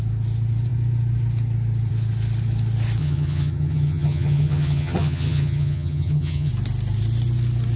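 Opel Frontera 4x4's engine running steadily at low revs while driving, with a few light knocks over the track.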